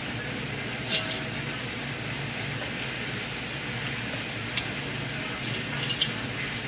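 Chicken frying in a skillet, a steady sizzle, with sharp clicks of metal tongs against the pan several times.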